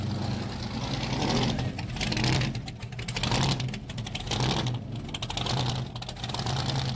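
Muscle car engines running loud and deep as a Chevy Nova drag car rolls slowly past, the engine note swelling about once a second.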